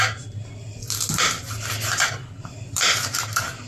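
Kitchen knife cutting crisp raw vegetables on a chopping board: three sharp knocks of the blade on the board, each followed by a few smaller crunching ticks.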